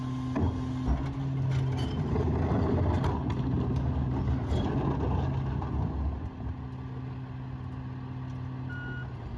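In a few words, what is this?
garbage truck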